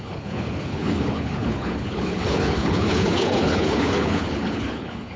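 Mercedes-Benz garbage truck with a Faun Rotopress body emptying a large metal wheeled bin: the engine runs under load as the rear bin lifter tips the bin, with rattling and clanking of metal. The noise builds to its loudest about three seconds in, then eases as the bin comes back down.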